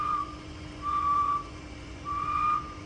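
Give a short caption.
Cockatiel whistling a run of about nine short notes, some wavering up and down and some held on one pitch.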